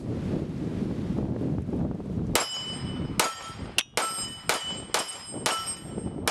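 Dan Wesson ECO .45 ACP 1911 pistol fired in a quick string of about eight shots starting about two and a half seconds in, with steel plate targets ringing after hits. Before the shooting, wind rumbles on the microphone.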